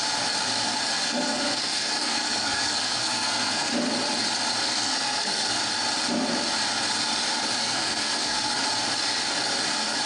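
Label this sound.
machine motor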